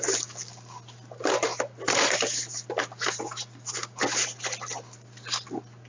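Foil wrappers of hockey card packs crinkling and tearing as they are opened by hand, in irregular bursts, the sharpest a little over one and a half seconds in. A steady low hum runs underneath.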